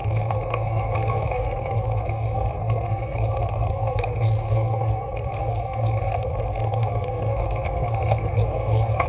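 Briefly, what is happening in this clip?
Steady rumbling noise of a bicycle ride on a rough mountain road, as picked up by a camera on the bike: wind and road vibration on the microphone.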